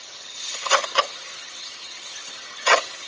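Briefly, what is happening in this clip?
Cleaver chopping leaves on a wooden cutting board.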